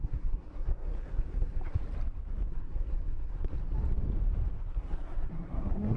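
Strong wind buffeting the camera's microphone, a loud uneven low rumble, over the wash of sea water and small surf around the person filming.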